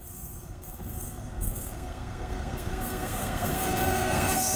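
Express train hauled by a WAP7 electric locomotive with LHB coaches approaching at speed: the rumble of wheels on rail grows steadily louder.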